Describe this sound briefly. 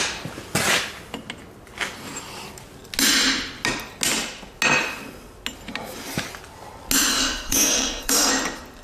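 Hand hammer striking hot steel on an anvil, in runs of quick blows with short pauses between them, each blow leaving a brief metallic ring.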